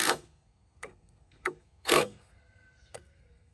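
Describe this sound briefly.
DeWalt cordless impact driver driving screws into lumber.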